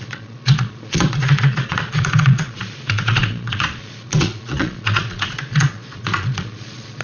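Typing on a computer keyboard: irregular runs of keystroke clicks, thinning out near the end.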